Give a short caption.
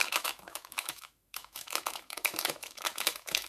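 Jewelry packaging crinkling and rustling as it is handled and opened to take out small rings.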